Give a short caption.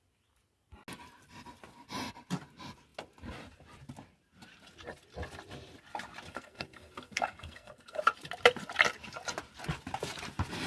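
Young pigs at a concrete trough, nosing and rooting in it with irregular grunts, knocks and scraping.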